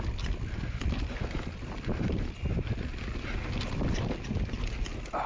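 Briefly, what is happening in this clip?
Mountain bike descending a dirt singletrack at speed: heavy wind on the microphone over tyre noise, with the bike rattling and knocking over bumps.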